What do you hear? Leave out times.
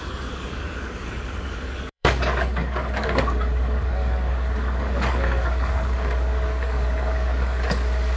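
Diesel site machinery running: a tipper truck dumping a load of dark gravel.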